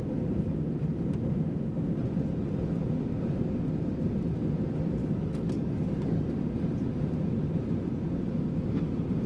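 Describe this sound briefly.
Steady cabin noise of an Airbus A320 climbing after takeoff: an even, deep rumble of engines and airflow heard inside the cabin.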